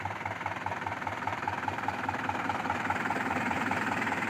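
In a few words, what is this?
tractor engine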